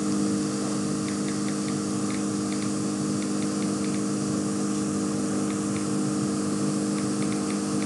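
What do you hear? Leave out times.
Steady low electrical hum over faint hiss.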